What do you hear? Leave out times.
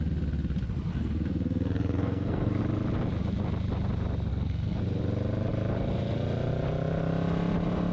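Motorcycle engine running on the move.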